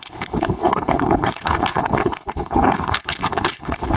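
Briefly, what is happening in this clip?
Irregular rustling and scraping noise close to the microphone, rising and falling in uneven bursts.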